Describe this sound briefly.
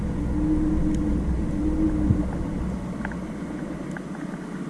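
Underwater ambient noise on a freedive descent.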